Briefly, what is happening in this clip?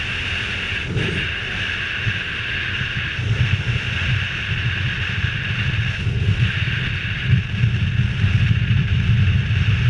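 Adventure motorcycle riding at road speed, heard from a helmet-mounted camera: steady wind rush over the helmet with a fluttering low rumble of the engine and wind buffeting beneath.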